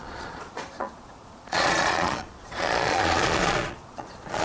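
Linear-guide bearing blocks carrying an aluminium carriage plate, pushed by hand along steel linear rails: three sliding strokes of about a second each, after a couple of faint clicks. The blocks run tight against the rails, so the travel is not fully smooth.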